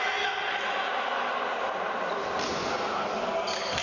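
Spectators' voices and shouting echoing in a sports hall just after a point, with a volleyball bouncing on the hard court floor and a thump near the end.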